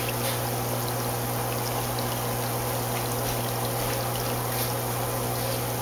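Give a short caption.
Aquarium water trickling and splashing steadily over the low, even hum of a water pump.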